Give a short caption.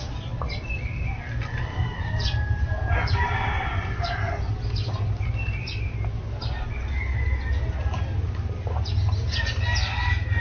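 Eating sounds: short clicks of a plastic spoon against a paper food box, and chewing.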